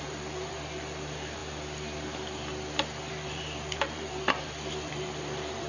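Three sharp plastic clicks a little after the middle, as an HDMI cable and its connector are handled, over a steady background hum made of several fixed tones.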